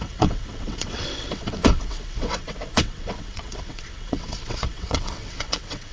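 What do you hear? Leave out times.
Plastic centre-console trim being pressed and clipped into place: a string of sharp clicks and snaps.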